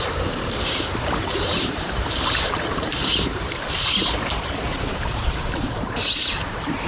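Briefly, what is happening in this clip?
Creek water running steadily.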